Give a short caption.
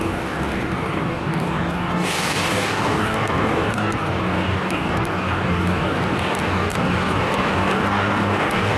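Street traffic on a wet, slushy avenue.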